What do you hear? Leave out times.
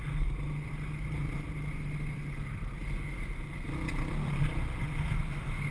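Honda CRF450X dirt bike engine heard close up while being raced over rough dirt trail, its revs and loudness rising and falling with the throttle.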